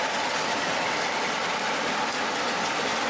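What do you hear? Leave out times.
Rake of locomotive-hauled passenger coaches rolling past close by: a loud, steady rush of wheels on the rails.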